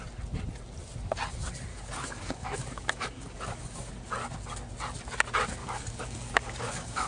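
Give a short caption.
German Shepherd panting in quick, even breaths.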